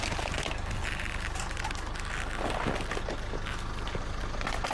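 A few sharp clicks and knocks of computer parts being handled and sorted, over a low steady rumble.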